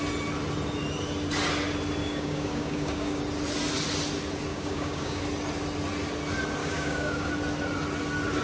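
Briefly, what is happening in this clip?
Steady hum and rumble of meat-processing-line machinery and plastic modular conveyor belts, with a constant low tone throughout.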